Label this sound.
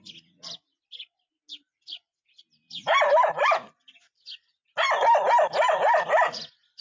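dog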